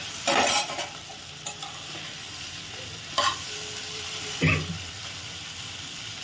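Spatula stirring fried potatoes and spice masala in a pot over a gas flame, with a steady sizzle of frying as the masala is sautéed. A few sharp scrapes or knocks of the spatula against the pot, about half a second in, near the middle, and loudest about four and a half seconds in.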